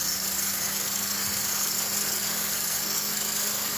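Vehicle engine idling steadily, a constant low hum.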